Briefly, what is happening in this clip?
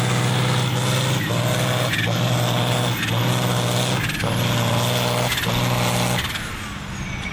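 Diesel tractor engines working hard under load as they pull ploughs through stubble.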